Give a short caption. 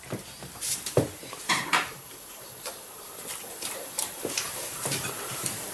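Golden retriever taking pancake pieces from a hand and chewing them: scattered clicks and smacks of the jaws and mouth.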